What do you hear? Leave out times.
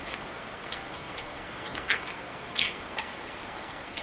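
Small pet parrots chirping: short, high, squeaky chirps scattered throughout.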